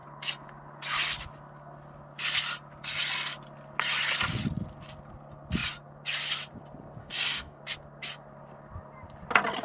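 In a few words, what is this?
rubbing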